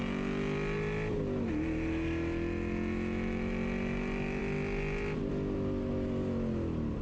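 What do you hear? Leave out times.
Race car engine heard from inside the cabin, pulling hard at full throttle with the pitch climbing.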